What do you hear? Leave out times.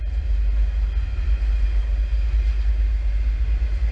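Freight train wagons loaded with steel coils rolling past: a steady low rumble of wheels on rail, with an occasional faint click.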